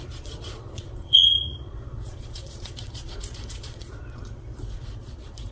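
A single sharp metallic clink about a second in: a stainless steel mixing bowl struck by the spoon in it, ringing with a short high tone that dies away in under half a second. Around it, faint soft ticks of chicken pieces being handled in the marinade.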